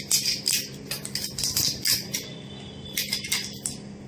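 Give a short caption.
A small saffron packet crinkling and crackling as it is worked open by hand, in irregular short crackles. A low steady hum runs underneath.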